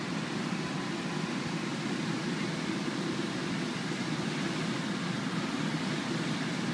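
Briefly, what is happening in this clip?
Steady rushing airflow noise inside the cockpit of a Puchacz SZD-50-3 two-seat glider under aerotow, even and unbroken throughout.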